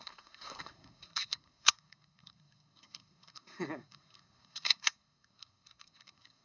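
Mud-fouled, water-rinsed Glock 19 pistol being worked by hand: a few sharp metallic clicks of the slide and trigger, with no shot fired, a dead trigger that the shooter puts down to mud in the striker. A brief vocal sound about three and a half seconds in.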